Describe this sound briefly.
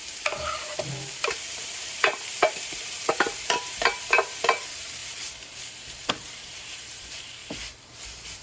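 Food stir-frying in a frying pan: carrots, pork belly and vegetables sizzling in oil, with a wooden spatula stirring and knocking against the pan.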